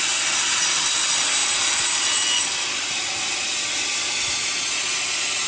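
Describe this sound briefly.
Vertical band saw running and cutting lengthwise through a mahogany log: a steady, loud sawing noise that grows louder for stretches as the blade works through the wood.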